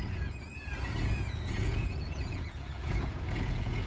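Heavy diesel engine of a loaded dump truck running with a deep low rumble that swells and dips a little, with thin high squeaks over it now and then.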